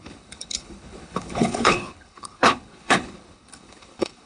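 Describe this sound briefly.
Chopsticks and bowls clinking while people eat.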